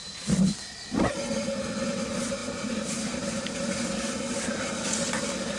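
Propane burner of a homemade waste-oil furnace lighting: a short thump about a second in, then the propane flame running with a steady hiss and a low hum.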